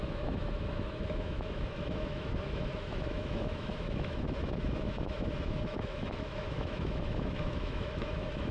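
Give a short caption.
Wind buffeting the microphone of a camera carried on a moving road bicycle, a steady low rumble.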